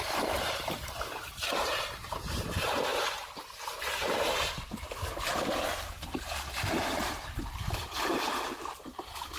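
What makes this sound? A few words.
water splashing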